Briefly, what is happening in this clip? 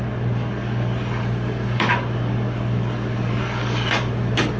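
Steady hum of a rolled-ice-cream cold-plate machine's refrigeration unit.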